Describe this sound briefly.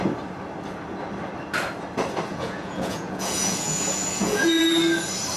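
KiHa 110 diesel railcar running on jointed track, heard from inside the car. Rail-joint clicks come first.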